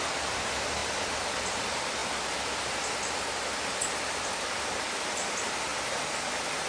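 Shallow river rushing over boulders: a steady rushing noise, with a few faint high chirps over it. It cuts off suddenly near the end.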